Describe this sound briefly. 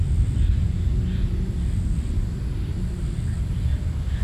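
Distant thunder rolling low and slowly fading from an electrical storm.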